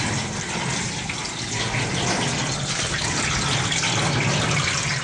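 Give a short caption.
Water from a garden hose running over a roof into new metal rain gutters, trickling and dripping off them in a steady wash of water sound.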